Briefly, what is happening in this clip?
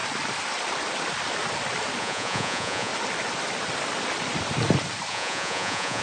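Steady rushing water, with a few soft low knocks scattered through it.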